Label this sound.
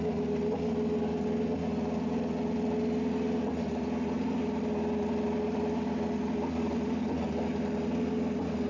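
motorcycle engine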